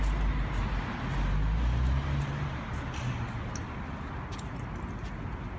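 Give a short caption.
Street traffic: steady hiss of passing vehicles.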